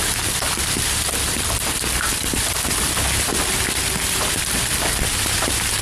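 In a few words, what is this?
rain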